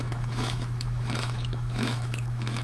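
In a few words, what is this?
chewing crisps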